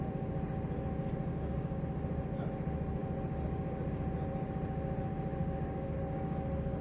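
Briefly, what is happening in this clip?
Diesel engine of a 1985 Mercedes-Benz O405 city bus running steadily with no change in pace: a constant low throb with a steady tone above it.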